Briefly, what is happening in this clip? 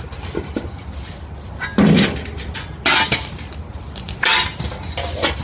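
Hot stones clanking as they are loaded from a fire into a metal wheelbarrow.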